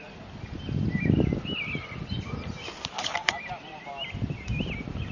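Small birds singing in short, wavy, repeated phrases, with wind gusting on the microphone. A brief burst of sharp clicks and a low call comes about halfway through.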